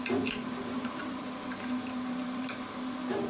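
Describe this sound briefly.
A few light clicks of a small cover cap being handled and pressed onto the chrome bracket of a shower rail, over a steady low hum.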